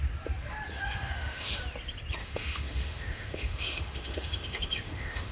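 A rooster crowing about half a second in, with shorter high bird chirps around two and a half to three and a half seconds in. Scattered small clicks of eating come through over a low wind rumble on the microphone.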